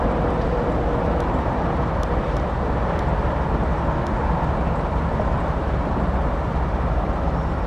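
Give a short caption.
British Rail Class 08 shunter's six-cylinder English Electric diesel engine running steadily with a deep rumble.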